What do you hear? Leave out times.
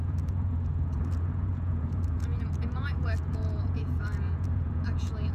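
Steady low rumble of a car being driven, heard from inside the cabin, with a person talking over it.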